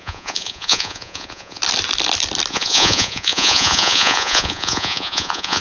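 Foil wrapper of a Panini Mosaic football card pack being torn open and crinkled in the hands. The crinkling thickens about one and a half seconds in and is loudest around the middle.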